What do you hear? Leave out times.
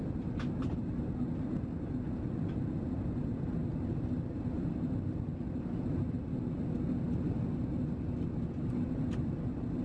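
Steady cabin roar inside an Airbus A380 in flight, heard from a window seat over the wing. It is the even rush of airflow and the Rolls-Royce Trent 900 engines, deep and unchanging.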